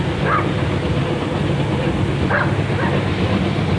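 A dog barking several times, about two barks a second at first and then a pair about two seconds in, over a steady low rumble.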